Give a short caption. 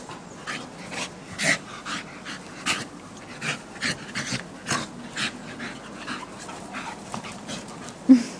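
Two Staffordshire bull terriers play-fighting, panting and huffing in quick irregular breaths.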